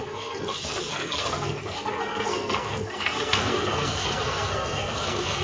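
Steady rushing noise of a cable-stripping machine running as blue cable is dragged across the floor and fed into its rollers, with a low motor hum growing stronger about halfway through.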